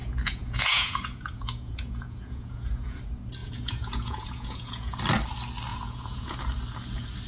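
Soda can's pull tab cracked open about half a second in: one sharp pop with a short fizz, then a few faint clicks and a soft steady hiss.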